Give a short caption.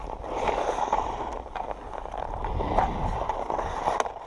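Ice skate blades gliding, carving and scraping across snow-dusted rink ice in a steady run of strokes, with scattered sharp clicks and knocks of hockey sticks.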